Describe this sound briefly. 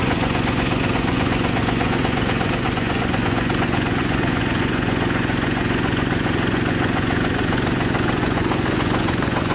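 Single-cylinder diesel engine of a two-wheel hand tractor running.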